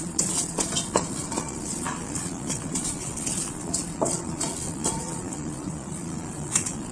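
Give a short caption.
Soaked rice being tipped and scraped by hand out of a steel bowl into a pot of boiling stock.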